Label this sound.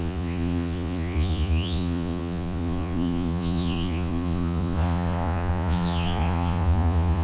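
insects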